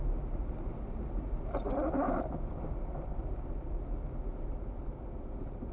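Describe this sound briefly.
Inside a car on a wet road: steady low road and engine rumble.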